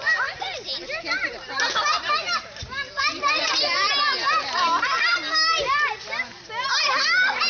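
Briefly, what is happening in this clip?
A group of children talking and calling out at once, many voices overlapping.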